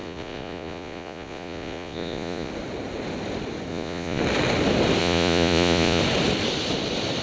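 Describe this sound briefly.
Wind rushing over the microphone of a camera moving downhill at speed, mixed with the hiss and scrape of edges sliding on packed, groomed snow.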